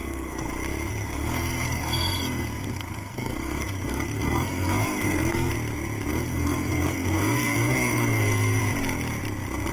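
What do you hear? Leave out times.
Kawasaki dirt bike engine idling quietly, with a few sharp clunks and short blips of throttle.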